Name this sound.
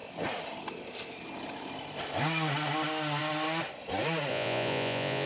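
chainsaw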